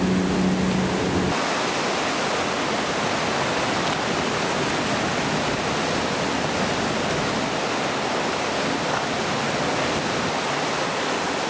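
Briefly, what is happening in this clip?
Rushing whitewater of a big river rapid, with a jet boat's engine running under it.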